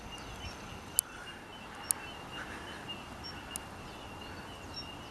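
Outdoor background noise: a steady low rumble with a faint, evenly pulsing high chirp throughout and three small clicks.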